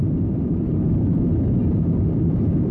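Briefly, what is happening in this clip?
Steady low rumble inside an Airbus A319's cabin as the jet rolls along the runway: engine noise and wheels on the pavement, heard from a window seat.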